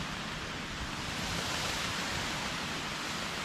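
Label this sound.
rushing noise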